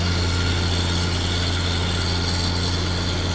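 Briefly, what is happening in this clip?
Motor vehicle engine running steadily, heard from inside a following vehicle.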